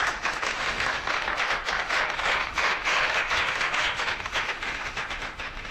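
Club audience applauding and clapping at the end of a live jazz tune, starting just after the band's last note and dying down near the end.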